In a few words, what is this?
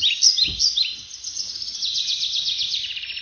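birds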